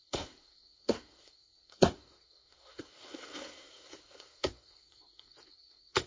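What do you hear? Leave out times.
Bamboo being chopped with a blade.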